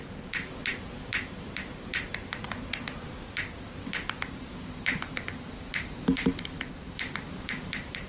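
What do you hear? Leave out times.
HO-scale model steam train running along its track.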